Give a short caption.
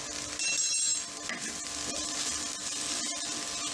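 Chopped vegetables sizzling in an oiled clay pot while being stirred and scraped with a wooden spatula.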